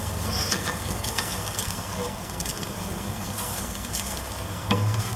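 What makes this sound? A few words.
frying pan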